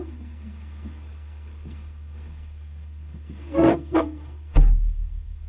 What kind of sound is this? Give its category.
Sound effects > Animals